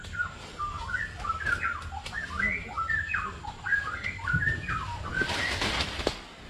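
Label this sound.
bird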